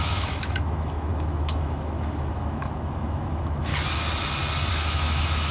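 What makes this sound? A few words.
cordless screwdriver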